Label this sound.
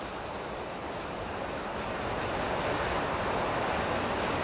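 wind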